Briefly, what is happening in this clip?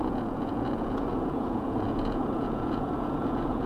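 Steady road and engine noise of a car driving at highway speed, picked up by a dashcam inside the car.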